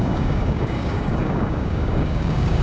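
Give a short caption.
Motorcycle riding slowly through street traffic: a steady low rumble of engine, road and wind noise on the action camera's microphone.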